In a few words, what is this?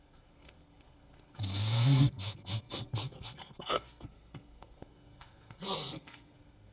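laughter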